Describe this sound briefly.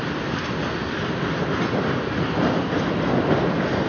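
Freight train tank cars rolling past: steady noise of steel wheels running on the rails, with a few brief brighter clicks along the way.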